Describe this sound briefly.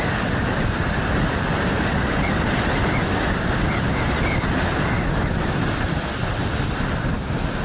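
Steady wind buffeting the microphone: a low, fluctuating rumble and rush that runs without a break.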